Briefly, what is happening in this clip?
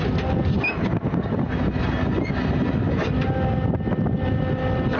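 Fishing vessels' engines and deck machinery running loudly and steadily while a winch hoists a brailer net full of skipjack tuna, with scattered knocks and clanks.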